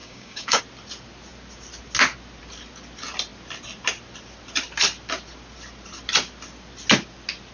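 Baseball trading cards being flipped off a stack one at a time and set onto a pile: faint, irregular sharp clicks and snaps, about ten in all, the loudest a little over two seconds in.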